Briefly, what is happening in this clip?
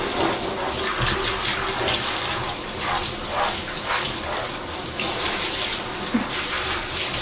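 Water running steadily from a handheld shower sprayer and splashing into a bathtub as a dog is rinsed.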